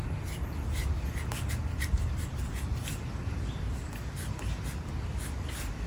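Fly-tying thread being wrapped by hand from a bobbin around a bucktail jig's collar, making faint, irregular ticking and rubbing sounds over a low, steady rumble.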